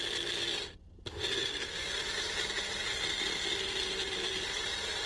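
Personal blender motor running as its cup is pressed down onto the base, whirring the mixture. It cuts out briefly about half a second in and then starts again and keeps going.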